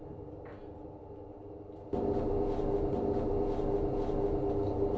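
Steady hum inside a lift car, jumping abruptly louder about two seconds in as the lift travels upward, with a low steady drone of several tones.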